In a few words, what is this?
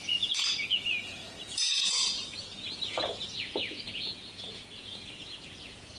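dish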